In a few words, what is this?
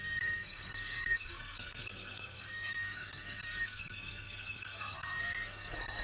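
alarm bell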